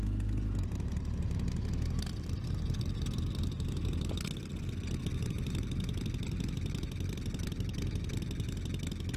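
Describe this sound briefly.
Motorcycle engines running at idle.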